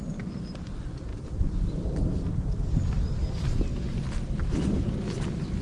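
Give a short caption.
A walker's footsteps on an earth woodland path, with low wind noise on the microphone.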